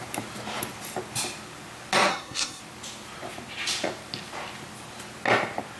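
Bowflex SelectTech 552 dumbbell parts being handled and fitted during reassembly: small clicks and rattles, with two sharp knocks, one about two seconds in and one near the end.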